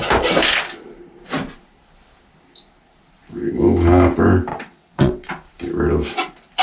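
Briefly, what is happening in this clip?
Talking mixed with the rattle of shelled corn kernels being poured into the hopper of a grain moisture tester, and short clicks as the sample is handled.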